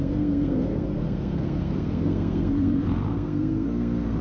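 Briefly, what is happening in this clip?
Dirt bike engine running under way.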